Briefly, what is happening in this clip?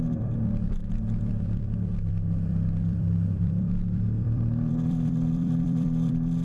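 Jet ski engine running hard at speed.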